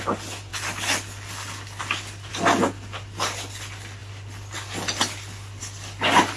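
Nylon fabric of a folded pop-up play tent rustling and swishing in short bursts as it is handled and packed into its storage bag, the loudest about two and a half seconds in and near the end.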